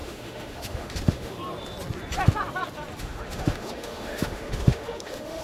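Irregular muffled knocks and rubbing from a phone being handled with its lens and microphone covered, about six knocks at uneven intervals, the loudest near the end, over a murmur of distant voices.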